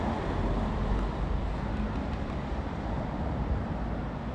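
Tram pulling away from a stop, a steady low running rumble that slowly fades as it draws off, under general street noise.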